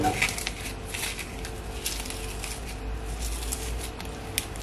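Oreo biscuits being crushed by hand, with faint crunching and crackling as the crumbs fall into the cookie dough, and one sharper click near the end.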